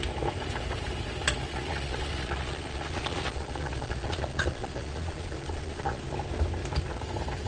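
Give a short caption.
A steel pot of water at a rolling boil with rice noodles cooking in it: steady bubbling over a low rumble, with a few light clinks of a metal fork against the pot.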